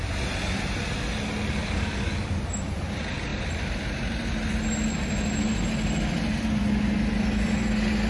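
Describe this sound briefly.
Road traffic driving past close by: cars and vans moving along the roadway, giving a steady mix of engine and tyre noise.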